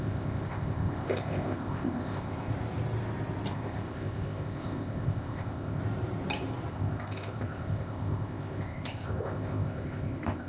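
A steel spoon stirring raw mutton pieces and spices in an aluminium pressure cooker, with the spoon knocking sharply against the pot's side about six times, over a steady low hum.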